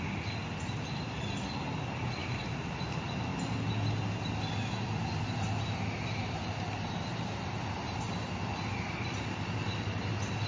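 Evening outdoor ambience: insects calling in a steady high-pitched chorus with faint repeated calls, over a steady low hum that grows louder about three and a half seconds in.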